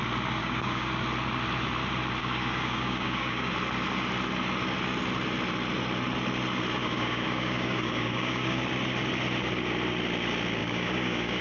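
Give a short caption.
Small motor of a toy wheel loader running steadily with an engine-like drone, a low hum under a buzzy whirr.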